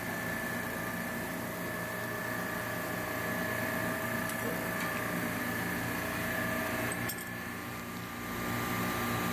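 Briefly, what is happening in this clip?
Steady drone of a supermarket refrigeration rack's compressors running, with a steady whine over a low hum.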